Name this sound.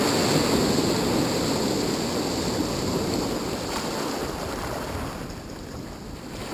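sea waves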